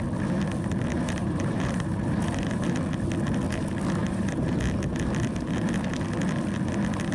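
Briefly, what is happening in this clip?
Steady rush of wind over a bicycle-mounted camera's microphone, mixed with tyres rolling on asphalt as a road bike rides along.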